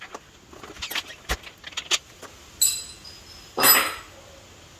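Handling noises: scattered light knocks and clicks, a clink that rings briefly just under three seconds in, and a louder short clatter about four seconds in.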